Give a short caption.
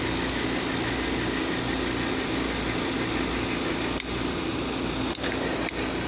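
Electric P-Tex extruder gun running with a steady motor hum as it auto-feeds and lays molten P-Tex into gouges in a ski base, with a few light clicks and taps.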